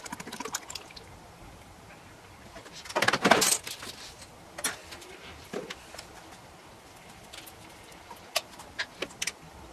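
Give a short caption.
Transmission fluid poured from a plastic bottle into a funnel in the transmission fill tube, with scattered clicks and knocks from the bottle and tools being handled.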